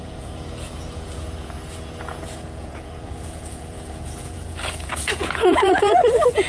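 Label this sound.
vehicle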